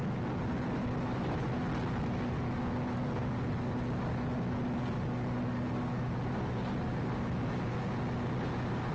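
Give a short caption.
Running noise inside a 103-series electric commuter train under way: a loud, steady rumble of the train on the rails with an even low hum underneath.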